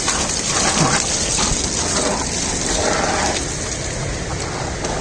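Steady rushing and splashing of flowing water, an even hiss with no break.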